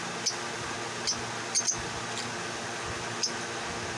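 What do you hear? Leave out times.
Caged lovebirds calling.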